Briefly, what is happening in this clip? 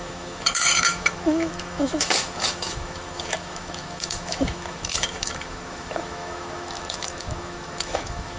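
Close-up eating sounds: a person chewing snow crab meat and noodles, with wet mouth smacks and sharp clicks scattered through.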